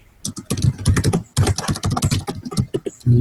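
Typing on a computer keyboard: a fast run of keystrokes that thins out near the end.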